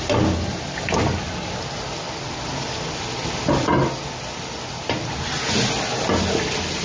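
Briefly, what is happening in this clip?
Korma masala sizzling in hot oil in an aluminium pot as chicken pieces go in and a wooden spoon stirs, with several sharp knocks and clatters against the pot.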